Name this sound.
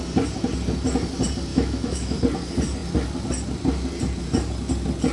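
drum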